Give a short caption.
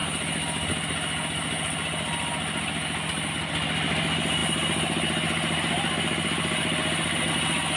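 Engine-driven portable sawmill running steadily while its saw rips dry salam (Indonesian bay leaf) timber.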